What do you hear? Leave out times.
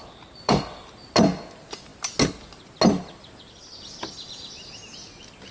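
Chopping wood with an axe.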